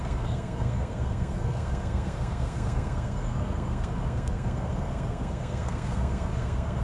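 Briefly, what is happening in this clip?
Diesel-electric locomotives idling.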